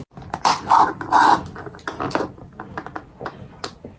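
Plastic handling noise from a straw being pushed into the domed plastic lid of a cold-coffee cup: a sharp click just over half a second in, short crackling rustles right after, then scattered small clicks and taps.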